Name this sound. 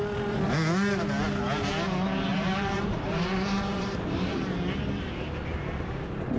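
dirt bike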